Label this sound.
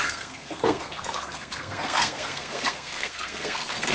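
water splashing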